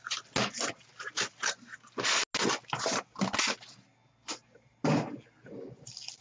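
Shrink-wrapped hobby boxes of trading cards being lifted out of a cardboard shipping case and stacked on a desk: a string of irregular scrapes, rustles and knocks of cardboard and plastic wrap, with one sharp knock about half a second in.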